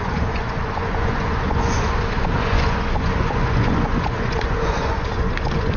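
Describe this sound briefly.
Wind buffeting the microphone of a handlebar-mounted camera on a moving bicycle, over the rumble of tyres rolling on a paved trail, with a steady hum.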